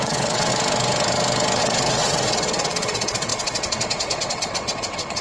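Rapid, even mechanical clicking that slows into separate clicks and fades away over the last few seconds.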